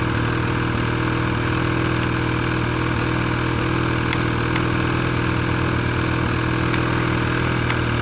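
A snowmobile engine idling steadily, a low even drone that holds one pitch, with a few faint clicks over it.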